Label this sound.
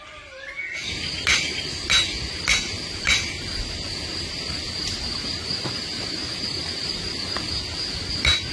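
knocking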